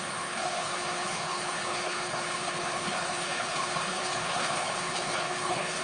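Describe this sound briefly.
Krone BiG X 700 forage harvester chopping maize, with a Valtra tractor and trailer running alongside. Steady engine and machinery noise with a constant hum, growing slowly louder as the machines come closer.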